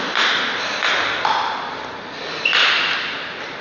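A table tennis ball bouncing: four sharp, irregularly spaced pings, each with a short ringing echo in the hall.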